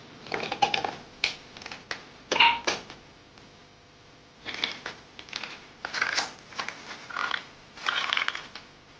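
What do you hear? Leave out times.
Irregular clicks, taps and short rattles of hands handling a plastic toy washing machine. The round door is pushed shut and latched, and a small toy detergent box is handled over the top of the machine.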